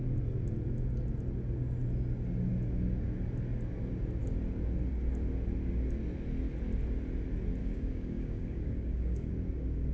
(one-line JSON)
{"title": "Střelecký ostrov, Prague - traffic in a rusty tube", "date": "2012-10-04 12:15:00", "description": "traffic on Most Legií bridge, heard from within a rusty tube on Střelecký ostrov island. recorded during the Sounds of Europe Radio Spaces workshop.\n(SD702, DPA4060)", "latitude": "50.08", "longitude": "14.41", "altitude": "191", "timezone": "Europe/Prague"}